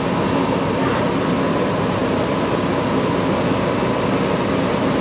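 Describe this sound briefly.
Steady, even mechanical drone of a parked fire engine running, with a faint constant whine over it and no change in level.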